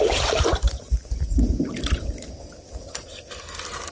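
Close handling noises as a caught bass is brought aboard a kayak: muffled bumps and rubbing for the first two seconds, then two sharp clicks about a second apart.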